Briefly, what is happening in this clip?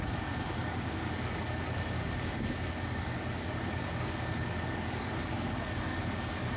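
Chevrolet 350 small-block V8 of a 1974 Chevy C30 one-ton truck idling steadily.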